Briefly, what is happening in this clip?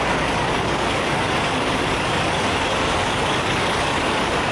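Idling diesel semi trucks: a loud, steady engine drone that stays even throughout.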